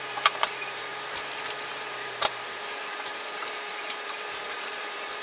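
A few faint, isolated clicks and taps over a quiet room background as a sequin backdrop is handled and fastened to a wall from a stepladder.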